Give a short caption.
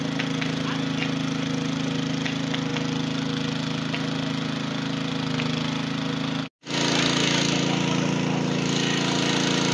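Engine-driven pump running steadily, feeding a fire hose sprayed onto smouldering rubbish.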